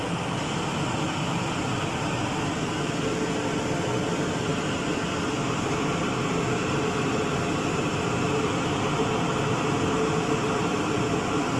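Steady mechanical hiss and hum, as from a running fan, holding level throughout with no sudden sounds.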